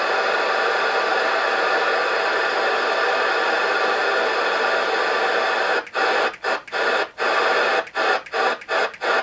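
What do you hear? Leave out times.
Albrecht AE6199 FM CB radio's speaker giving a steady receiver hiss with the squelch open.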